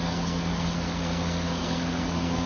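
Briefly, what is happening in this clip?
Slow-moving diesel work train passing at close range, its engines giving a steady drone. The lower engine note fades early as the GP38-2 locomotives move away.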